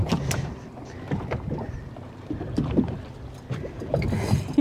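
Scattered light knocks and clatter on the deck of a small fibreglass fishing boat, a quick cluster at the start and single taps after.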